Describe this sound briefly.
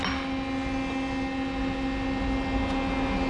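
Metal handling as a steel bolt is fetched and clamped into a metal-cutting chop saw's vise.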